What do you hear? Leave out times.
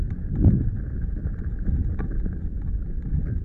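Bicycle riding fast over a loose gravel and stone track: a steady low rumble of tyres on gravel with frequent knocks and rattles as the wheels hit stones.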